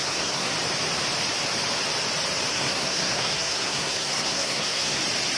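Tall waterfall pouring steadily into its rocky pool, a constant even rush of falling water.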